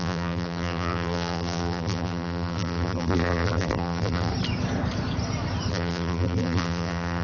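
Birds chirping again and again over a steady low hum. About three seconds in there is a brief rustle, then a sharp click.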